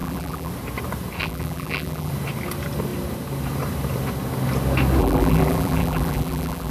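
A person biting into and chewing a buffalo chicken sandwich with crisp jalapeños, with a few short crunches now and then. Under it runs a low steady hum that swells to its loudest about four and a half seconds in.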